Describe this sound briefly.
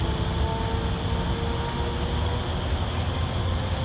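Dry grass burning in a large running fire: a steady rushing noise with a low rumble, and a faint hum that drifts slightly in pitch beneath it.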